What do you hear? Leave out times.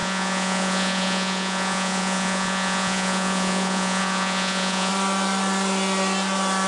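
TOTAL TF1301826 320 W electric orbital finishing sander running steadily under load, a steady buzzing hum as its pad sands old paint off a wooden board.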